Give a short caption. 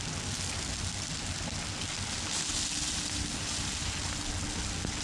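Small cooking fire under a grill crackling and hissing steadily.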